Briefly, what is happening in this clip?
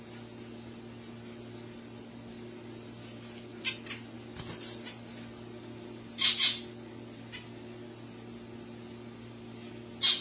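Zebra finches giving short calls now and then: a few faint ones.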